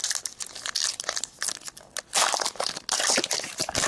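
Crinkling and rustling as trading cards and a foil pack wrapper are handled during a pack opening. It comes as irregular crackles, loudest about two and a half seconds in and again near the end.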